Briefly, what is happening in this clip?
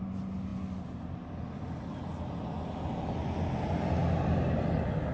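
A pickup truck driving past on a paved highway.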